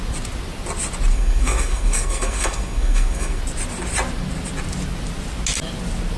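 Felt-tip pen writing on paper: faint scratching strokes with a few small ticks as the tip touches down and lifts.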